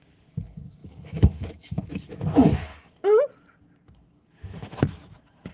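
Irregular thumps and scuffing of the camera being handled against cloth, with a short warbling squeak a little after three seconds in.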